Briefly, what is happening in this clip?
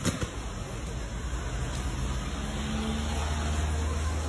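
Steady rumble and hiss of firefighting at a shop fire: water jets from fire hoses with an engine running.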